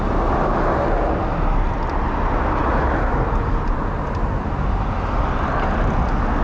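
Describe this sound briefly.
Wind and road noise from riding a Talaria Sting R MX4 electric dirt bike.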